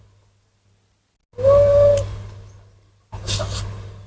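A baby monkey gives one short, steady, pitched call about halfway through. A brief hissy burst of noise follows near the end.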